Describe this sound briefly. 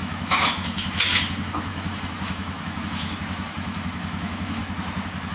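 Engine idling steadily.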